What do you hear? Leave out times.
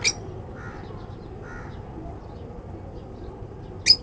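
Lovebirds giving short, sharp, high-pitched chirps.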